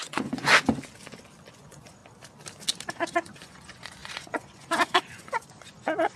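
Domestic chickens clucking: short pitched clucks in quick groups of two or three. A loud noisy burst comes within the first second.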